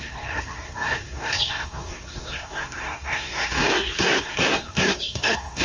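Fresh coconut flesh is scraped out of a half shell on a toothed hand grater: short rasping strokes, about four a second, starting about three and a half seconds in. Before that there are faint bird calls.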